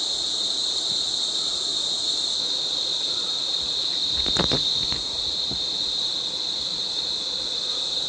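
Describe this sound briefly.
Dense chorus of rainforest insects: a steady, shrill high-pitched buzz that does not let up.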